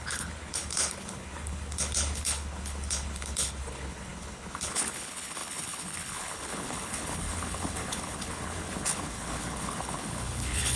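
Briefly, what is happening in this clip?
Kitchen handling sounds: dishes and utensils knocking and clinking in scattered sharp clicks.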